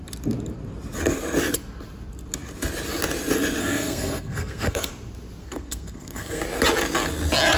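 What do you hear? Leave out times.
Utility knife drawn along a steel ruler, cutting away excess strengthening film over a foam wing, with scraping and crinkling of the plastic film and scattered sharp clicks and taps of blade and metal ruler.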